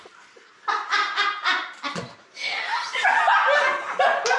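People laughing, starting after a brief lull about half a second in and building to overlapping laughter.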